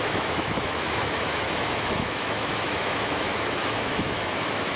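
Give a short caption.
Steady loud rush of water along a moving boat's hull mixed with wind on the microphone, over a low hum.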